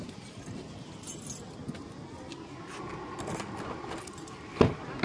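Light metallic jingling of small metal objects over a low background rumble, followed near the end by three sharp knocks in quick succession.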